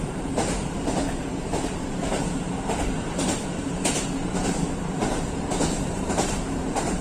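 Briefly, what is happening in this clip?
Cabin sound of a diesel railcar running at speed.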